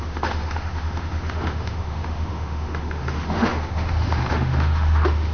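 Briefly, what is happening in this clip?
Origami paper being handled and creased by hand: soft, scattered crinkles and taps.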